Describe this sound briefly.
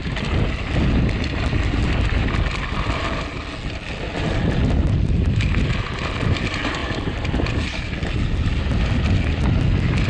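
Mountain bike riding fast along a dirt singletrack: wind buffeting the rider's camera microphone over a steady rumble of knobby tyres on dirt, with many small clicks and rattles from the bike over bumps.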